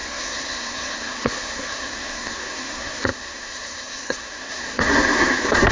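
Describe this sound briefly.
Spinning rod and reel being handled.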